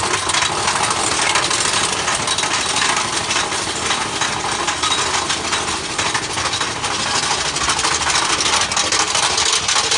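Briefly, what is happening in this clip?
Big Thunder Mountain Railroad mine-train roller coaster running along its track, a loud, continuous rattling and clattering of the cars and wheels heard from a seat aboard the train.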